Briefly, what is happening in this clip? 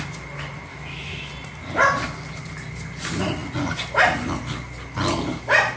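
Two dogs, a Phu Quoc ridgeback and a black dog, play-fighting.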